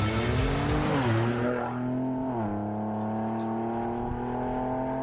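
A vehicle engine pulling hard, its pitch climbing and then dropping at gear changes about a second in and again between two and three seconds in, then holding steady. A bright chime sounds right at the end.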